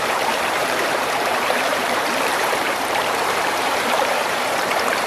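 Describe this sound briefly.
Creek water running and gurgling over rocks in a steady rush.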